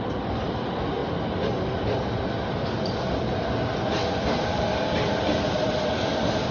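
An electric commuter train on the adjacent track pulling away from the platform. Its motor whine and wheel noise build from about halfway through, over a steady rumble.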